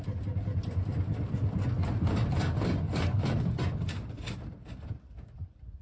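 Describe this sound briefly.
Bosch EcoSilence Drive front-loading washing machine spinning with its balance sensor switched off: a steady drum-and-motor hum with a rapid rhythmic thudding.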